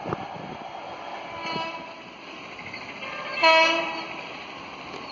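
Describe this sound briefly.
Horn of an approaching WAP-4 electric locomotive hauling an express train.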